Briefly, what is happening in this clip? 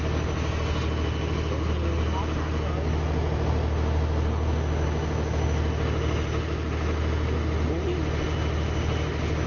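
Fishing boat's engine running with a steady, loud low drone.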